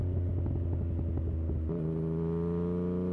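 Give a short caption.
Yamaha MT-09's inline three-cylinder engine running through an Akrapovic carbon full exhaust system while riding. Its pitch climbs and falls again and again with the throttle.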